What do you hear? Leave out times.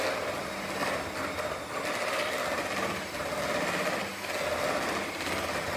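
Hand-held electric mixer running steadily, its beaters working self-raising flour into cake batter in a plastic mixing bowl, with scattered clicks.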